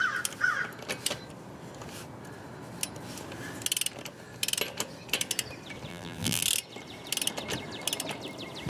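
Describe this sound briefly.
Torque wrench ratcheting on wheel lug nuts: rapid runs of ratchet clicks in repeated spurts as each nut is drawn up toward the set torque.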